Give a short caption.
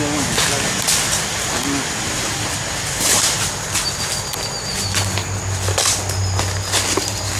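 Footsteps in rubber boots crunching through dry leaf litter and twigs, with scattered sharp crackles and snaps, over a steady low hum.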